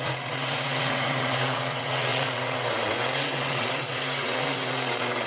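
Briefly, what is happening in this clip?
Turbocharged International Harvester 1066 pulling tractor's diesel engine running flat out under load as it drags the weight sled.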